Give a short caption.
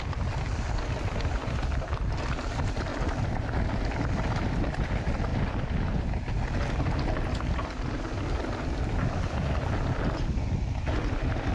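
Steady wind buffeting the action camera's microphone as a mountain bike descends a dirt trail at speed, with the tyres rolling over dirt, leaves and rock and the bike rattling.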